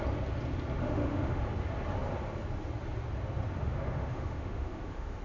大園區後厝里, Taoyuan City - Next to the airport
Next to the airport, wind, take off
Zoom H2n MS+XY